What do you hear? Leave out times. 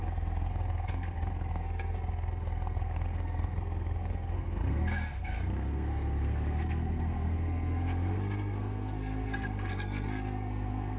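Side-by-side UTV engine running continuously on a rough dirt trail, its note rising and falling with the throttle.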